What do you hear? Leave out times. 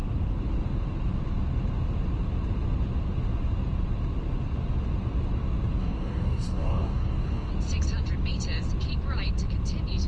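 Car cabin noise at motorway speed: a steady low rumble of tyres on the road and the engine.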